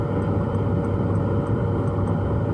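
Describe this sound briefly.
Steady rushing of a Bunsen burner flame heating a beaker of tap water at about 92 °C, just short of the boil, with a faint, regular ticking over it.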